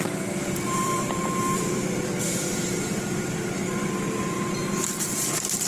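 Automatic tunnel car wash heard from inside the car: steady machinery hum and rumble with water spraying over the car body. A louder hiss sets in about four and a half seconds in, as the wash comes up to the hanging cloth strips.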